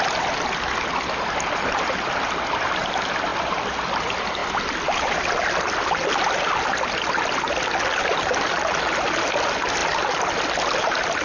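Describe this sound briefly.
Water ambience of steady flowing, trickling water noise.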